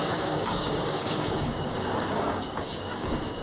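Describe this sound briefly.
Shower running: a steady spray of water splashing down.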